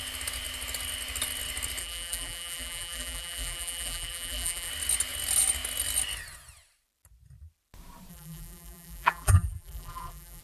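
Electric hand mixer running steadily as it whips instant coffee, sugar and water into a thick foam, then winding down and stopping about six and a half seconds in. A single sharp knock comes near the end.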